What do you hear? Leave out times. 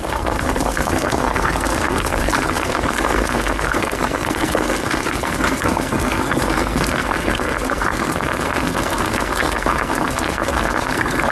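Tuna and tofu stew boiling hard in a pot, a dense bubbling and popping.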